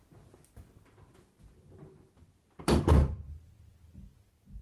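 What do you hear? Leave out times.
A few soft footfalls.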